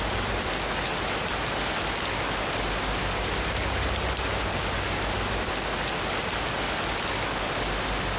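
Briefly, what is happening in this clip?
Steady hiss of falling water with a dense patter of fine drops, like rain on a water surface.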